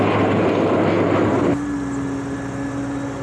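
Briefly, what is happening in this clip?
Single-engine turboprop airplane on landing approach, its engine and propeller drone swelling steadily louder as it nears, with a steady low hum underneath.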